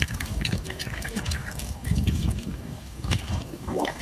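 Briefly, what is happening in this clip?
Water trickling and dripping from a net-covered wire fish trap as it is lifted and handled, with scattered small splashes and knocks.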